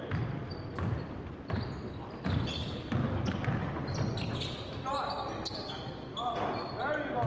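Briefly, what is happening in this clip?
Live basketball game sound in a gym: a basketball dribbled and bouncing on the hardwood floor in repeated short thuds, mixed with players' indistinct voices and shouts, echoing in the large hall.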